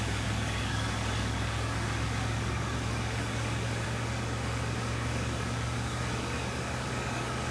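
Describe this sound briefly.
Kitfox 5 light aircraft's engine and propeller droning steadily, heard from inside the cockpit, during a slow approach and landing on grass.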